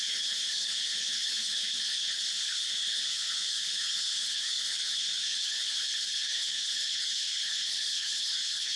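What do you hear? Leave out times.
Steady, unbroken insect chorus in the trees, an even high buzz with no rhythm.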